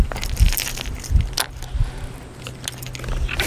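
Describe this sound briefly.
Scattered clicks and knocks from fishing tackle being handled in a boat.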